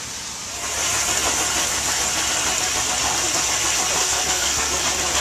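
Steam-driven reciprocating pump running, with a loud steady hiss of escaping steam over a low hum. The sound cuts in suddenly about half a second in, after a short stretch of quieter background.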